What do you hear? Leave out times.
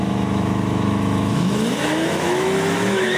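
Two street-race cars, a nitrous Mustang and a turbocharged LS-powered Malibu, running steadily side by side on the line.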